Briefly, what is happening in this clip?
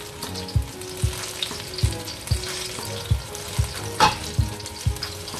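Chickpea-flour-battered chicken and vegetable shashlik skewers deep-frying in hot soybean oil.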